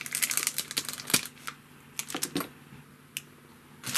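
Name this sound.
plastic bag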